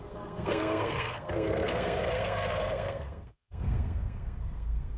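Bear roaring twice, a short roar and then a longer held one, followed after a sudden cut-off by a deep low rumble.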